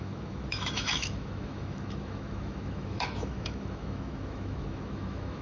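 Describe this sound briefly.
Utensils clinking against a dish as dahi vada is scooped out for serving.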